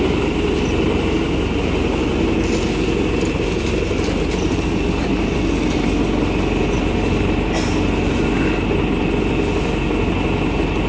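Sewer suction-cum-jetting machine running with a steady, even low mechanical drone.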